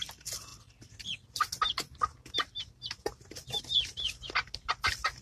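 Several young chickens clucking softly and giving short high calls, mixed with quick sharp taps, as they peck at food scraps.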